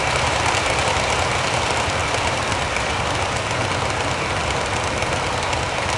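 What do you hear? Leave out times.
Model train wagons rolling past on the track: a steady rolling rumble of wheels on rails, with faint light clicking.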